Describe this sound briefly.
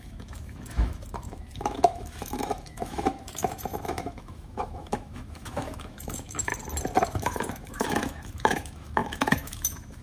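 A dog gnawing a raw marrow bone.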